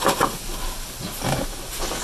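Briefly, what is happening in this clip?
Side cutters snipping the clear plastic ties that hold a toy accessory to a cardboard box insert.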